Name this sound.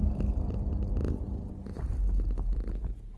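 cat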